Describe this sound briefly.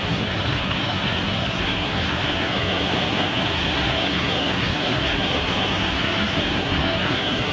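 River waterfall.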